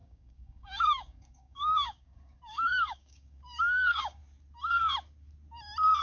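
An animal's short, high cries repeated about once a second, six in all, each rising and then falling in pitch.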